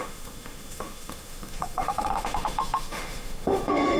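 A fried egg sizzling in a frying pan while a spatula scrapes and taps against the pan to lift it out. A quick run of scraping ticks comes about two seconds in, and there is a louder noise near the end.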